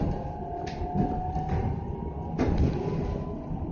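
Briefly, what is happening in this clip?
Cabin noise of a moving battery-electric bus: a steady low road rumble with a faint electric-drive whine that drifts in pitch, and scattered rattles and clicks from the bodywork.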